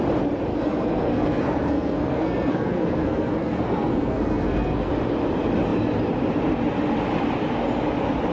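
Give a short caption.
MTR Tuen Ma Line electric train running through the station at speed without stopping: a loud, steady rumble with a steady humming tone.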